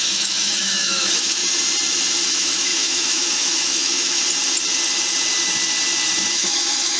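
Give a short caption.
Handheld power drill boring a small hole through a guitar's fretboard at the neck joint, down into the neck's dovetail pocket for a neck reset.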